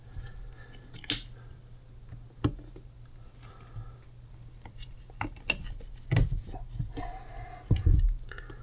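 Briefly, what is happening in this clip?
Scattered light metallic clicks and taps as steel engine parts (gears, a shaft, small pieces) are handled and fitted into a Kawasaki KX250F's aluminium crankcase half, over a faint steady low hum.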